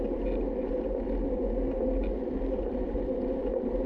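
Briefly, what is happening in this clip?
Steady, muffled riding noise of a bike rolling along a paved road: tyre and wind rumble, mostly low and dull.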